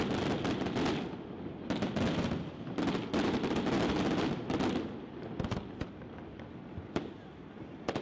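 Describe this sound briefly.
Fireworks display.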